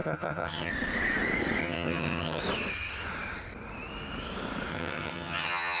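Brushless electric motor of a VKAR Racing Bison V2 RC truggy, a 3670 motor on a 4S battery, whining as it is driven, its pitch rising and falling with the throttle over tyre and ground noise. A few sharp knocks come in the first second.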